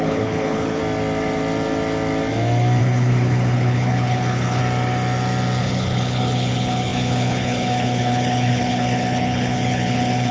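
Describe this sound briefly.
Small motorboat's engine running steadily under way, with water and wind noise.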